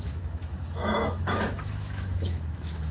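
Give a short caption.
Metal kitchen tongs clinking against a ceramic dish as they grip and lift beans: a few separate clinks.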